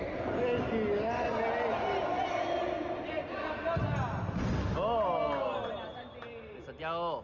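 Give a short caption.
A futsal ball being kicked and bouncing on a hard indoor court, with players' voices and shouts echoing in the hall.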